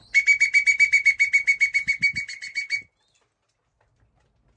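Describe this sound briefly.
A trilled whistle blown in three long blasts, each a steady high note with a fast rattle in it, used to call young racing pigeons in off the roof to be fed. Rustling and knocking come before the first blast.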